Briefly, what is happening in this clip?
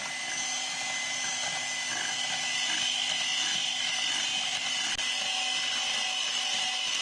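Electric hand mixer running with a steady whine, its twin wire beaters whisking a runny egg-and-butter batter in a glass bowl.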